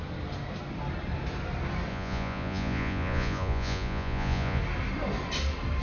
Sanchong, New Taipei city - Rooftop plaza